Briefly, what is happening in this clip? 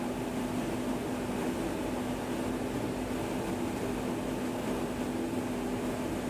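Steady in-flight drone inside a Boeing KC-135 Stratotanker's boom operator station: engine and rushing-air noise with a steady low hum running under it.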